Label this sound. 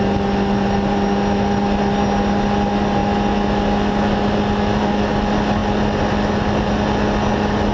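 race car engine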